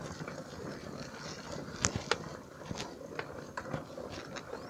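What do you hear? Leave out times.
Bicycle riding over a wet, rutted dirt road: a steady rumble of the tyres on mud, with scattered sharp clicks and knocks as the bike jolts over bumps.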